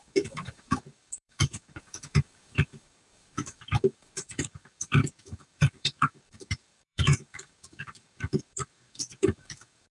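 Typing on a computer keyboard: irregular keystroke clicks, several a second, which stop shortly before the end.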